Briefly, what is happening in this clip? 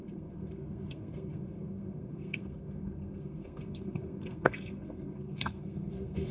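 Close-miked chewing of a soft, sticky glutinous-rice cake, with wet mouth clicks and smacks over a steady low hum.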